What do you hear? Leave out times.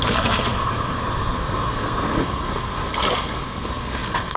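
A bass splashes at the water's surface near a fly.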